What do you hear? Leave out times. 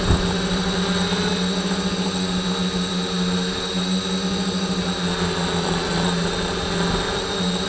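Multicopter's electric motors and propellers humming steadily, heard through the drone's own onboard camera, with a steady high whine above the hum.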